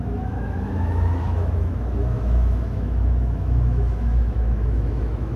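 Low rumble of road traffic, with an engine rising in pitch during the first couple of seconds.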